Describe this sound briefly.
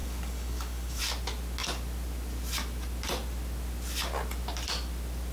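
Pokémon trading cards being handled in a stack.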